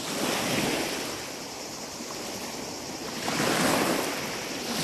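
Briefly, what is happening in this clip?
Sea waves washing onto a pebble beach.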